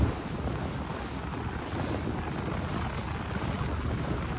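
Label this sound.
wind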